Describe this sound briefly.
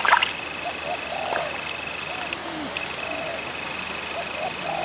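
Ambient insect chorus.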